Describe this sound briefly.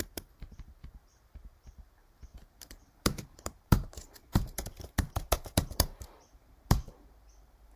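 Typing on a computer keyboard.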